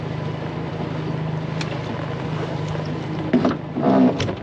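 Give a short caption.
Boat motor running steadily.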